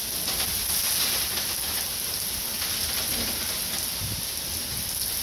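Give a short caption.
Steady rain falling on pavement, with rolling thunder rumbling repeatedly.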